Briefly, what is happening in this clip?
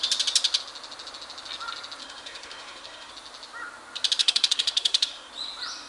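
Male bull-headed shrike giving harsh, rapid chattering calls.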